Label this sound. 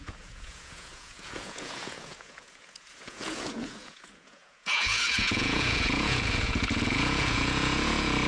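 motorcycle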